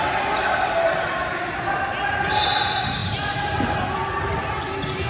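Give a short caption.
Indoor basketball game in a large, echoing gym: players and spectators talking and calling out over a basketball being dribbled on the hardwood court.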